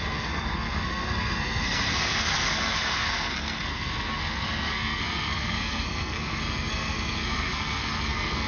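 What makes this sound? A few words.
firework fountain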